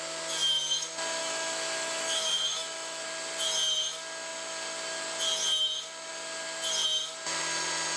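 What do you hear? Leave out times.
A table saw runs steadily while a piece of wood is fed across the blade again and again.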